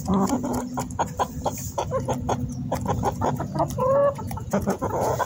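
Hens pecking grain from an open hand: a quick, uneven run of small beak taps and clicks, with soft clucking. One short hen call about four seconds in.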